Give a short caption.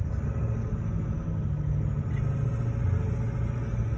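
Steady low engine rumble heard from inside a vehicle's cab, its drone rising and falling slightly in pitch.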